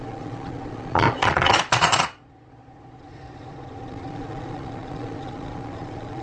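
A quick clatter of about half a dozen hard clinks about a second in, as lure mould pieces are handled and set down on the worktop. A steady low hum sits underneath.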